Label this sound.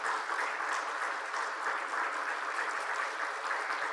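audience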